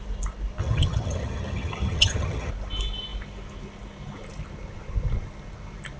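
Fingers mixing and squeezing rice with chicken curry on a steel plate, with scattered small clicks and a few low thumps.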